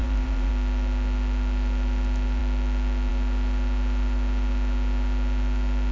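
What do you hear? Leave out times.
Steady electrical hum: a strong low drone with several fainter steady tones above it, unchanging throughout.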